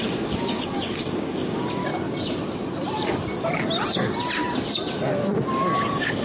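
Birds chirping: many short, high chirps scattered throughout, with a few brief whistled notes in between.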